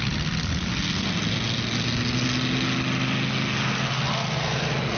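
Engine and propeller of a large-scale radio-controlled P-47 Thunderbolt model running steadily at high power through its takeoff run.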